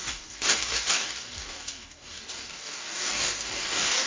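Clear plastic packaging bag crinkling and rustling as it is handled and pulled open by hand, in several uneven spells.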